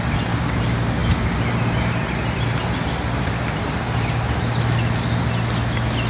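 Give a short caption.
Steady high-pitched buzz of an insect chorus, with a steady low hum underneath and a few faint ticks.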